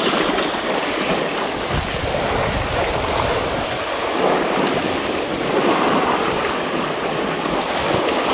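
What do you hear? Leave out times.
Sea waves washing and splashing against shoreline rocks in repeated surges, with wind buffeting the microphone.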